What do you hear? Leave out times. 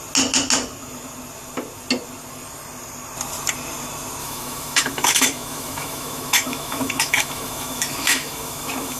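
A cooking spoon stirring in a pressure cooker pot and knocking against its metal sides.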